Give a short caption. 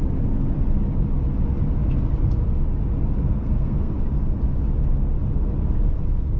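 Steady road and engine noise heard inside a moving car's cabin while driving along at road speed: an even, low-pitched noise of tyres on asphalt and the engine.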